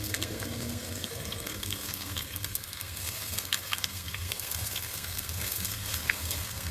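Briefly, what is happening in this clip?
Sliced shallots frying in hot coconut oil with mustard seeds and dried red chillies in a small pan for a tempering. It makes a steady sizzle full of scattered crackles and spits, over a low hum.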